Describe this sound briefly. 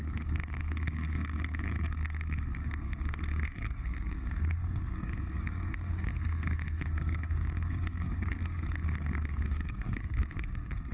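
Polaris RZR side-by-side's engine running under way on a dirt track.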